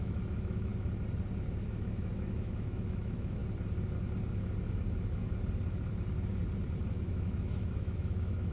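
Volvo B7RLE bus's inline-six diesel idling while stationary, heard from inside the saloon, with its loud engine cooling fan running. A steady low rumble carries a constant whine on top.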